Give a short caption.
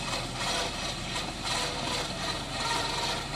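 Truck engine running steadily at idle.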